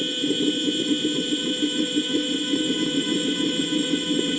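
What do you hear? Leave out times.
CNC milling machine cutting titanium with an end mill: a steady high-pitched whine made of several tones over a fast rough chatter of the cut.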